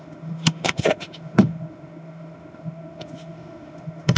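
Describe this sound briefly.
Scattered sharp clicks and taps of hard plastic card holders being handled and set down on a desk.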